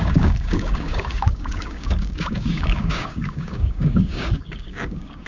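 Water lapping and splashing against a small fishing boat, with scattered light knocks and rattles.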